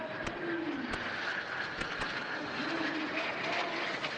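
Aero L-39 Albatros jet trainers flying overhead in formation: steady jet engine noise with faint whining tones that bend slowly up and down in pitch as they pass.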